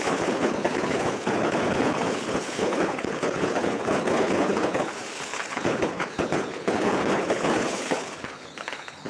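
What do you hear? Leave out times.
Fire lion fireworks going off at close range: a dense, unbroken crackle of firecrackers and sparking fireworks.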